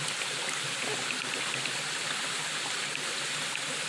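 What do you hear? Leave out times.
Metal spoon scraping and clinking against a metal cooking pot in short bursts, stirring spice paste into the water, over a steady background hiss.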